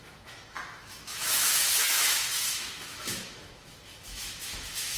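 Aluminium foil being pulled off its roll and torn, a crinkly rustling hiss that swells to a sharp peak about two seconds in and then fades, with more rustling near the end.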